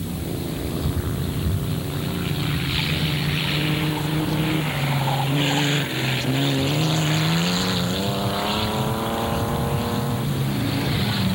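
Race car engines running hard on a dirt track, more than one at different pitches. About halfway through, one drops in pitch and then climbs steadily as it accelerates again, over a steady hiss.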